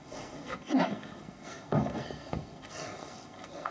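Handling noises from books and packaging: a knock with a quick falling squeak about a second in, then a sharp knock a second later and a softer one just after.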